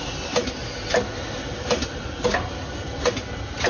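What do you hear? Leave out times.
Pen-refill silicone oil filling machine running.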